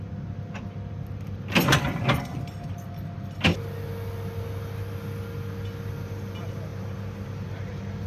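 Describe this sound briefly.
Hydraulic excavator's diesel engine idling with a steady hum.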